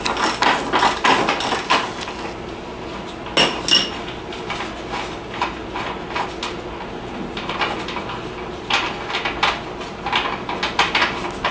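Light metallic clicks and clinks of a hand tool working the rear axle nut off a Suzuki GSX-R 750 motorcycle, in irregular runs of a few clicks a second. Two ringing metal taps come about three seconds in, then a quieter stretch before the clicking starts again.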